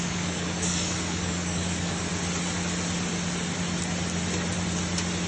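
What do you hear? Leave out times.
Steady low hum and rumble of fish-processing plant machinery, with two constant low tones under a broad hiss.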